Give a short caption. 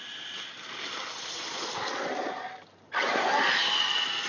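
Axial Exo Terra electric RC buggy driving through leaves.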